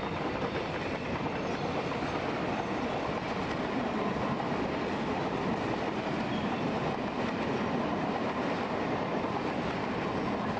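Freight cars of a passing train rolling by close up: a steady loud rumble and rattle of wheels on the rails. Near the end it cuts off abruptly and gives way to a quieter low rumble of diesel locomotives that builds as they approach.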